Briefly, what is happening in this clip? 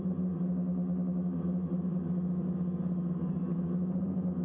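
DJI Phantom quadcopter's motors and propellers humming steadily in flight, picked up by the camera mounted on the drone itself.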